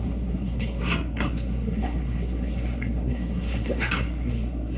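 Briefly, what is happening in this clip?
Alaskan Malamute chewing and gnawing raw beef ribs on a tile floor: irregular wet smacks and clicks of teeth on meat and bone.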